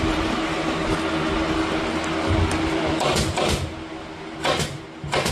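Staple gun driving staples through vinyl headliner into the wooden roof bows: about five sharp snaps in the second half, three in quick succession and then two more spaced out, over a steady hum.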